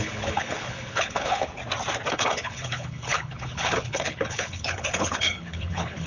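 Irregular light clicks and clatters of small hard objects being handled, with one sharper click about five seconds in.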